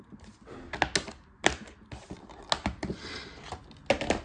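Clear plastic Blu-ray cases being handled: a string of sharp, irregular plastic clicks and clacks, with a brief rustle about three seconds in.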